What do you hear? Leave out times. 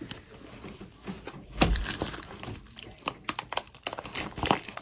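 Clear plastic wrap being crinkled and peeled off a picture frame by hand, with irregular crackles and sharp little taps.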